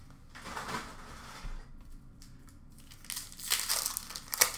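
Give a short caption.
Hockey card pack wrappers being torn open and crinkled by hand, in scattered short rustles.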